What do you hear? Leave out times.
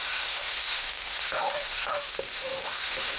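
Shredded pork sizzling in hot oil in a wok while a wooden spatula stirs and scrapes it: a steady frying hiss with irregular scraping strokes.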